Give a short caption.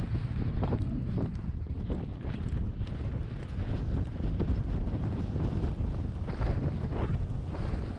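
Loud, steady wind buffeting the microphone of a camera worn by a rider on a moving horse: a low, rushing rumble with irregular gusts and knocks.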